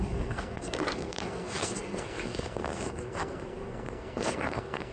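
Small handling noises: a scatter of light clicks and brief rustles as camera gear and packaging are moved about and set down on a desk, with the sharpest click about four and a half seconds in.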